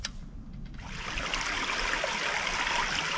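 Small forest stream running over mossy rocks: a steady rush of water that comes in about a second in.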